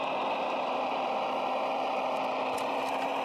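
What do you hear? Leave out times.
Radio-controlled Liebherr 970 model hydraulic excavator running: a steady electric whine from its hydraulic pump and track drives, its pitch drifting slightly as it crawls up a ramp onto a low-loader trailer.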